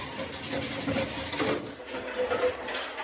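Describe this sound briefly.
Small sheet-metal pieces clinking and tapping against the steel die of a punch press as they are handled.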